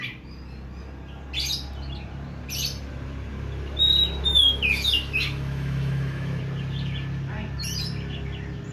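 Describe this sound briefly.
Oriental magpie-robin (kacer) singing vigorously: phrases of short, sharp whistled notes, some sliding in pitch, repeated with brief pauses between. A low steady hum runs underneath.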